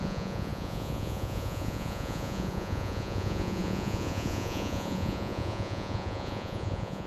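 City street traffic: a motor vehicle's engine passes, its sound swelling a few seconds in and then easing off over a steady traffic background.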